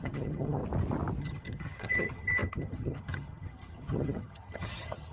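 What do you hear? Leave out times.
Rustling and scraping handling noise from a phone rubbing against a dress as it is carried while walking, with scattered knocks.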